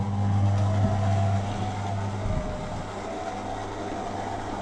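Electric stand mixer running, its flat beater churning dry bath bomb powder in a stainless steel bowl: a steady motor hum with a wavering whine above it.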